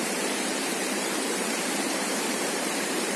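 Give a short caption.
Fast river current rushing steadily over rocks and shallow rapids, a continuous even wash of whitewater with no breaks.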